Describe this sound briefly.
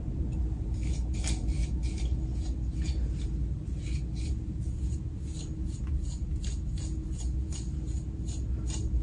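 A comb raked repeatedly through a thick afro wig.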